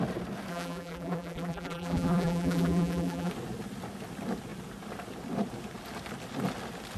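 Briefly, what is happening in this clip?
Rain pattering on a car's roof and windshield while thunder rolls several times in long, deep rumbles.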